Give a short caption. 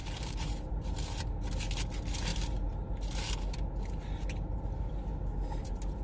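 Irregular crinkling, scraping and crunching of fast-food paper wrapping and food being handled and eaten, over a low steady hum.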